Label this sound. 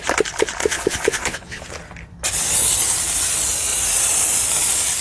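pump sprayer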